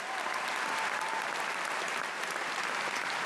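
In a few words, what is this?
applause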